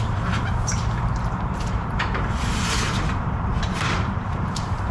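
CareFree manual awning's metal support arms being pushed up and handled, with light clicks and rattles and one sharp clack about four seconds in as an arm catches and locks into place.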